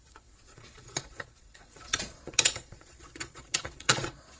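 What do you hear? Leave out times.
Irregular clicks, taps and light knocks of hands fitting a circuit board and parts into a plastic fence-energizer case.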